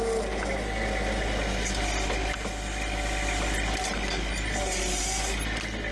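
Grapple truck's engine running steadily while the hydraulic knuckle-boom loader is worked slowly, still warming up, with a few light knocks and clicks from the boom and grapple.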